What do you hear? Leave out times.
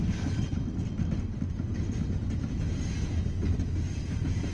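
Double-stack intermodal container train's well cars rolling past at close range: a steady, loud low rumble of steel wheels on rail, with occasional clicks of wheels passing over rail joints.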